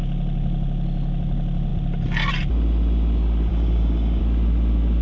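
Rural King RK24 tractor's Yanmar diesel engine running steadily in the background, its low drone getting louder about halfway through. A single short shovel scrape in dirt comes a little over two seconds in.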